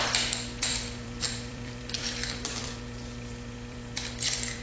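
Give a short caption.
Scattered light clicks and metallic taps as an aluminum angle bracket, a screw and a cordless drill are handled on wooden frame strips, over a steady low hum.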